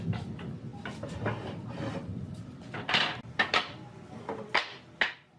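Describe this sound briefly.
Wooden boards and blocks knocking and clattering together as they are handled and stacked.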